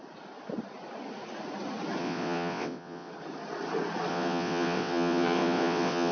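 Amphibious vehicle engine running out on the river, mixed with a steady rush of water and wind noise. The sound breaks off suddenly about three seconds in, then builds back up.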